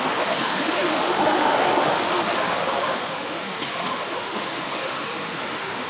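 Outdoor ambience: a steady background hiss with faint high bird chirps, and two short clicks about three and a half seconds in.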